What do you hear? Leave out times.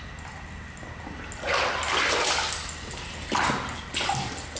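Swimming-pool water splashing as a dog paws at it to reach a floating soccer ball.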